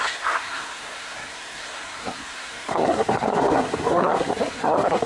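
Fowl clucking and calling in a dense run of short calls that starts a little past halfway through, after a quieter stretch.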